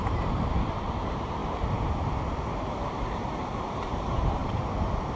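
Steady rush of a mountain river and its waterfall, with wind buffeting the microphone in low gusts.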